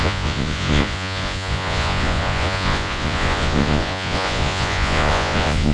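Wind buffeting the microphone of a camera carried by a skier moving downhill, a steady low rumble, with the hiss and scrape of skis sliding over snow.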